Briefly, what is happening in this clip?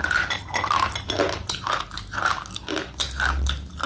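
Thick slate pencil being bitten and chewed close to the microphone.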